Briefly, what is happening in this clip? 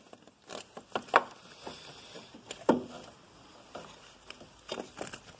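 Pliers clicking and scraping on a metal hose clamp as it is worked onto a rubber coolant hose at the thermostat housing. The clicks and knocks come irregularly.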